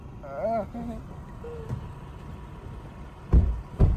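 A person's short exclamation about half a second in, over the low, steady running of an idling SUV engine. A loud low thump comes near the end.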